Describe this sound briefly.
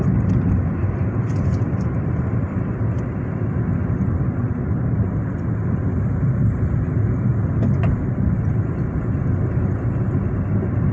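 Steady low rumble of a car's engine and tyres heard from inside the moving car's cabin.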